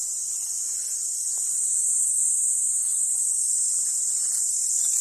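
A steady, high-pitched chorus of insects buzzing, growing a little louder about two seconds in.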